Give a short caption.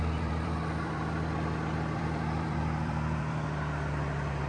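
Diesel engine of a rat truck running on burnt motor oil, pulling steadily down the road with wind and road noise.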